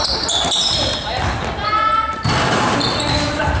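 Basketball game on a wooden gym floor: the ball bouncing, sneakers squeaking in short high chirps, and players running, all echoing in a large hall.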